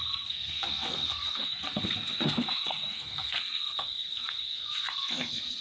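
Calf eating feed from a plastic basin: munching with scattered clicks and a few louder knocks, about two and a half seconds in and again near the end, over a steady high-pitched chirring.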